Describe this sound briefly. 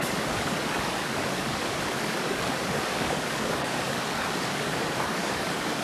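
Mountain stream running steadily.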